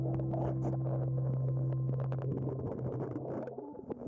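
An engine's steady low hum carried through the water, one unchanging tone with overtones that cuts off shortly before the end, with scattered sharp clicks over it.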